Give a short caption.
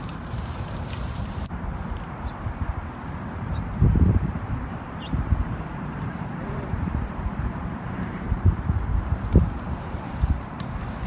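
Wind buffeting the camera's microphone: a low rumble that gusts up and down, with a few dull thumps.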